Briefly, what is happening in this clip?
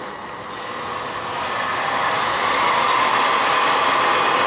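Compressed air hissing steadily through the air system of a 1906 H.K. Porter compressed-air mine locomotive.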